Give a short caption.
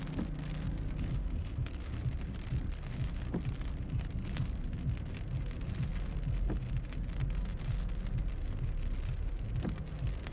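Typhoon rain pattering on a moving car's windshield and body, heard from inside the cabin as many small drop hits over a steady low rumble.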